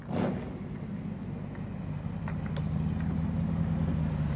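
Car engine running with a steady low rumble, growing a little louder about two and a half seconds in. A brief noise burst just after the start.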